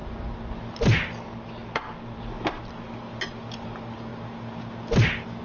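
Two quick whooshes about four seconds apart, each a fast sweep falling from high to low pitch. A few light clicks fall between them, over a steady low hum.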